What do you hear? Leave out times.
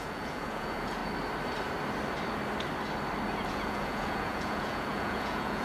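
Diesel freight locomotive approaching, its engine rumble growing gradually louder.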